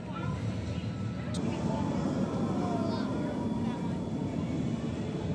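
Mandrill Mayhem roller coaster train running along its steel track, a rumble that swells through the middle and eases near the end.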